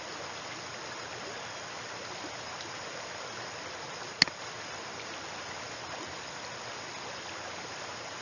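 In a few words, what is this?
mouse click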